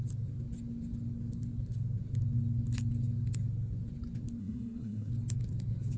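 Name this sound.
hum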